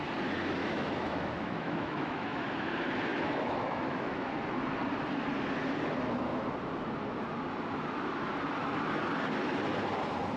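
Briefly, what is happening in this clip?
Road traffic on a two-lane street.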